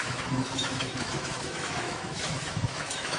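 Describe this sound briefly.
Several tea bag packing machines running together: dense, irregular mechanical clattering and clicking over a steady low hum.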